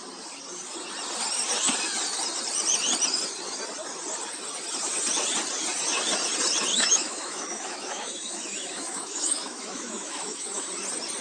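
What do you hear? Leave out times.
Several radio-controlled model racing trucks' electric motors whining high, the pitch sliding up and down over and over as they accelerate and brake, louder as the pack passes.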